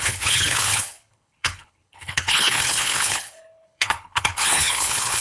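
Cordless power tool running the 17 mm tension bolts down into a Mazda 13B rotary engine's stacked housings, in three runs of about a second each with short pauses between, the middle run the longest.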